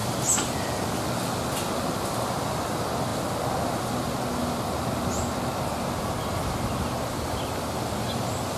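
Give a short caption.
Outdoor ambience: a steady rushing hiss.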